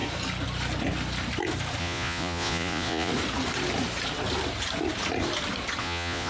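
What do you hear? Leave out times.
A group of pigs feeding at a trough on vegetables.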